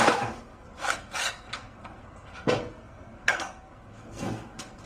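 Hand tools and metal parts being handled on a snowblower: a brief scrape to start, then scattered short knocks and clicks, the sharpest about two and a half and three and a half seconds in.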